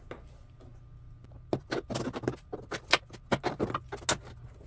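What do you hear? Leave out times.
Plastic push clips being pried out of the top of a Dodge Charger's front bumper cover with a clip removal tool.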